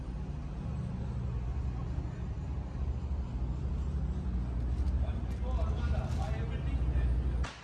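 Steady low machinery rumble filling a large produce warehouse, with faint voices in the middle; the sound drops away sharply just before the end.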